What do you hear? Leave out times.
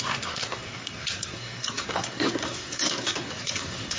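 Plastic housing parts and wire-harness connectors of a bill validator handled by hand: scattered light clicks and taps.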